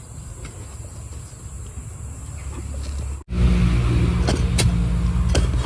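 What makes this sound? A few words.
digging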